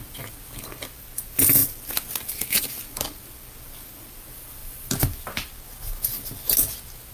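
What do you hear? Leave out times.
Trading cards and plastic being handled on a tabletop: scattered soft rustles and small clicks.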